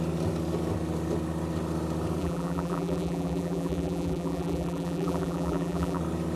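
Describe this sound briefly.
John Deere 1025R compact tractor's three-cylinder diesel engine running at a steady speed while mowing.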